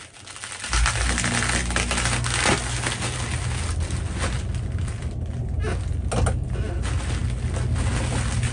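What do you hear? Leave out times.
Plastic packing material crinkling and rustling as a shipping box is unpacked by hand.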